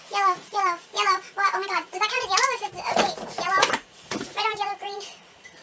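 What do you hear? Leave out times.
A young woman's voice talking quickly in short bursts, calling out book colours under time pressure, with a few sharp knocks from books being pulled off and set on a shelf.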